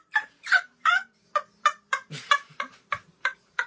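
A boy laughing hard in a fast string of short, high cackles, about three or four a second, the bursts growing shorter toward the end.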